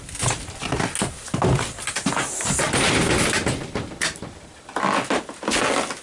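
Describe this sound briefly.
Wooden shop door being unlatched and opened, with a series of knocks, thuds and rattles as it is handled.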